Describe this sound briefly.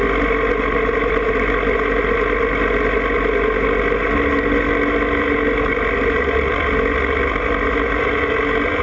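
John Deere 2305 compact tractor's three-cylinder diesel engine running steadily as the tractor drives, heard close up.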